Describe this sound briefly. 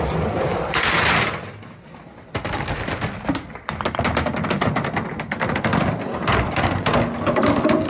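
Large glass crystal balls rolling and clattering down a perforated-board marble-run slope in a dense run of rapid knocks.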